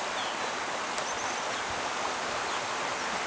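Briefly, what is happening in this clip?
Steady outdoor rushing noise like running water.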